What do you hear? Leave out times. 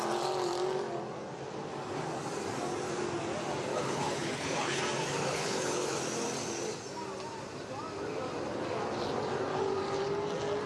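V8 dirt-track race sedans running hard around a clay oval, engines revving and easing as the cars pass. The engine note rises and falls continuously with several cars on track.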